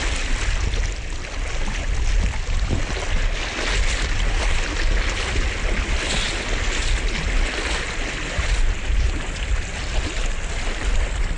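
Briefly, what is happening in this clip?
Floodwater churning and splashing around motorbike wheels pushing through deep water, with wind buffeting the microphone.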